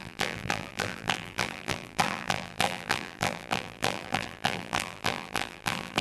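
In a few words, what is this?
dough slapping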